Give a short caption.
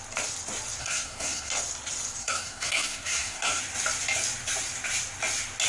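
A wooden spatula stirring and scraping whole spices, lentils and dried red chillies as they roast in a little oil in a kadai.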